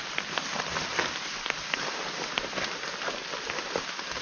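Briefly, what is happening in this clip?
Steady rain falling on the forest, with many small drop ticks. Over it, the plastic-coated fabric of a rain poncho rustles and flaps in uneven swells as it is pulled on over the head and settled.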